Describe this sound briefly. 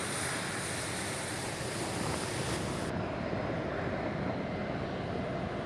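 Boeing KC-135 Stratotanker's turbofan engines running on the ground: a steady jet rush with a high, even whine on top. The whine changes abruptly a few times.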